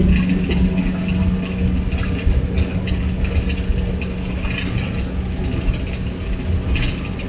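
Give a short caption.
Steady low rumble of a jet airliner's engines heard from inside the cabin while on the ground, with a constant hum and a few faint clicks.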